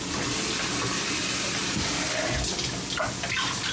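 Kitchen tap running softly as a can is rinsed under it, with a few light clinks about three seconds in.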